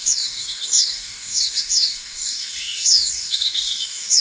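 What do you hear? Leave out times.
A flock of Hume's white-eyes calling.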